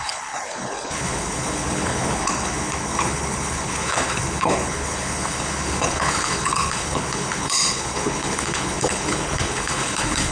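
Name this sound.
door lock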